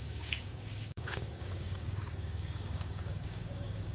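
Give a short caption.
Insects trilling in a steady, unbroken high-pitched chorus, with a low steady hum beneath.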